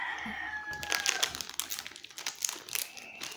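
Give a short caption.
A shih tzu crunching and chewing crackers in bursts of sharp, crisp crunches.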